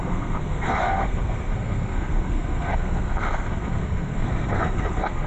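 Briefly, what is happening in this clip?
Handling and rustling noises close to a chest-mounted camera: clothing brushing and grass rustling.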